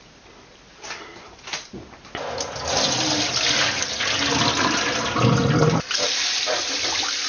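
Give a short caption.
Hands swishing and rubbing raw oysters in a bowl of water: scattered small splashes and drips.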